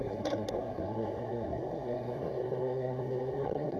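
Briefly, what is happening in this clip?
A car's engine and road noise heard from inside the cabin while it drives, the engine note rising and falling as it speeds up and slows. A few light clicks break in now and then.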